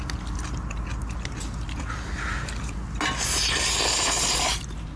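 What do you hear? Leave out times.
Footsteps crunching on gravel with scattered sharp clicks, over a steady low rumble.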